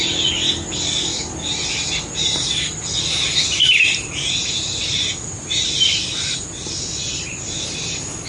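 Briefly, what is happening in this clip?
Forest ambience.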